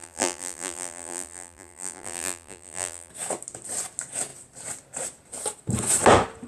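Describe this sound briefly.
Pink slime squished and pressed by hand into a small plastic flip container, giving irregular sticky squelches and small pops, some of them fart-like.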